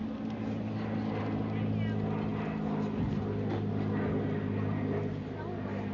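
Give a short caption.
A steady, low motor hum that shifts in pitch a few times, with faint voices talking behind it.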